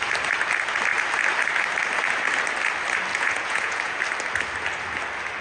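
Stadium crowd applauding, with sharp claps from people close by standing out over the wider applause, which thins out and softens over the last couple of seconds.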